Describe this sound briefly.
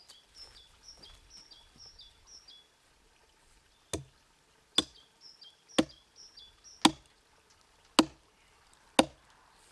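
Long-handled maul striking a seasoned sycamore trunk, giving sharp, hard wooden knocks.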